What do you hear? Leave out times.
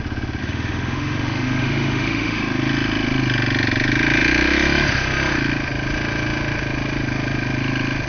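1993 Yamaha XT 350's air-cooled single-cylinder four-stroke engine running as the bike is ridden, rising and falling in pitch with the throttle.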